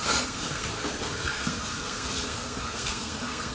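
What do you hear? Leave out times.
Bathroom sink tap running steadily into the basin while water is splashed onto a beard, with a few faint splashes and taps over the steady flow.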